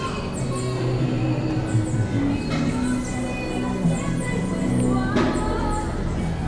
Sound-walk through Apulo's streets. The recording was taken the morning after the local feasts and a hangover silence or a tense stillness can be perceived on the audio file. The journey begins on a small shop, take us across a couple of commercial streets and finally arrives to the marketplace.
Apulo, Cundinamarca, Colombia, 6 January 2013, 12:00